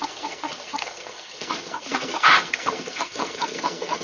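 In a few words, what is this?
chicken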